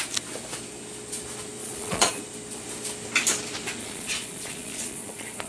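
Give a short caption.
Sphynx cats scuffling on a shaggy mat bed: scattered soft knocks, clicks and rustles.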